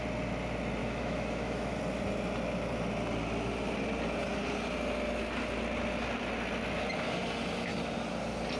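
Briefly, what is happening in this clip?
Kato HD400SEV hydraulic excavator's diesel engine running steadily, with a few sharp clicks scattered through it.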